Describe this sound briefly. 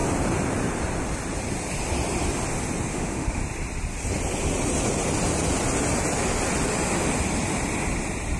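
Waves of a rough sea breaking on the shore.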